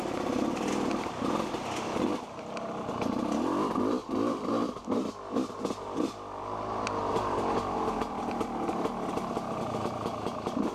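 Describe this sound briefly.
TM EN 300 two-stroke single-cylinder enduro motorcycle engine running, the revs rising and falling as the throttle is worked over and over. Knocks and clatter from the bike picking its way over a rocky creek bed run through it.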